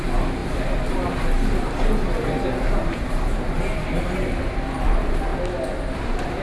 From the platform, Out of the station, Zoom H4n+ Soundman OKM II
Miaoli County, Taiwan